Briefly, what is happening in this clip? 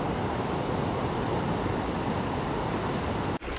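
Steady rush of whitewater from a mountain stream's rapids and cascade.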